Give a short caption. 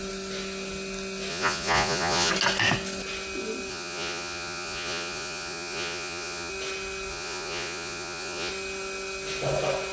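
A steady electrical hum.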